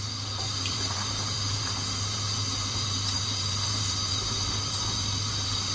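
A sauce simmering and thickening in a small stainless saucepan over a gas burner while it is stirred with a wooden spatula: a steady hiss with a constant low hum underneath.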